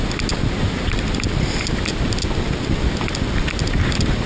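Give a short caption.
Icelandic horse walking on a packed snow trail, heard from the saddle.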